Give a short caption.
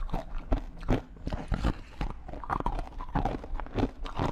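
Close-up eating sounds.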